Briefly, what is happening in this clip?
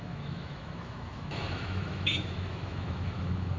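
Road traffic: passing motorcycles and cars, with a steady low engine rumble.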